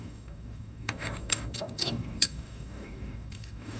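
A drill chuck on a lathe tailstock being loosened by hand and a twist drill bit drawn out of it: after a quiet first second, a few small metallic clicks, the sharpest about two and a half seconds in.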